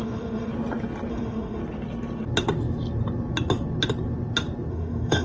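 Hot water poured from an electric kettle into a glass mug, then a metal teaspoon stirring tea in the glass and clinking against its sides several times, the last few clinks the loudest.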